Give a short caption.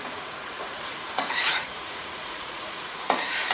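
Metal spatula scraping and knocking against a metal wok as noodles and vegetables are stir-fried over high heat.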